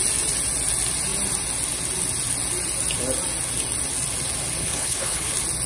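Pork slices and small octopus sizzling on a hot ridged grill plate: a steady, even hiss.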